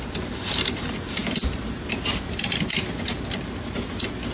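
Small plastic parts of a Bandai Super Minipla Voltron model kit figure clicking and tapping as a piece is pushed into place by hand: a handful of faint, irregular clicks.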